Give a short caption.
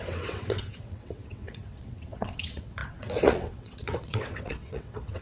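Close-miked chewing of ramen noodles and seafood, with wet mouth sounds in irregular bursts.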